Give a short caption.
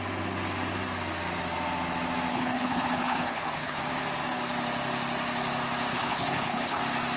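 Six-wheel dump truck's diesel engine revving up and holding at raised revs to drive the tipper hoist.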